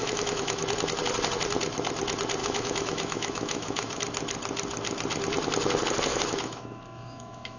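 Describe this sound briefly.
Domestic sewing machine stitching free-motion embroidery at high speed, a steady fast whir of needle strokes.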